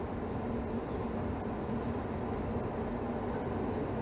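Steady rumbling hum of an underground metro station heard from a moving escalator, with a faint low drone.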